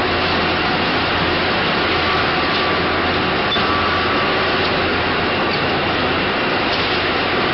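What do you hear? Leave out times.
Tyre recycling machinery running in a factory: a loud, steady mechanical din.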